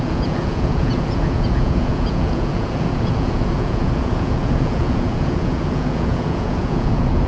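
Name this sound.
wind and surf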